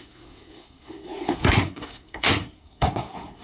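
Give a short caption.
Plastic wrapping crinkling and rustling, with cardboard and wooden parts knocking, as flat-pack furniture pieces are unpacked from their box; irregular handling noises come and go throughout.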